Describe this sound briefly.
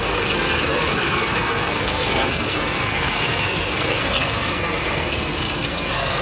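Continuous rotary-drum charcoal carbonization furnace and its discharge screw conveyors running.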